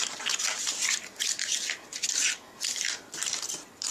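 Die-cut designer paper flowers being crumpled up by hand, in several short bursts of dry paper crackle with brief pauses between them.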